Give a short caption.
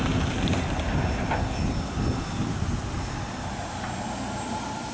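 QRP Smile-400 radio-controlled float plane's motor and propeller.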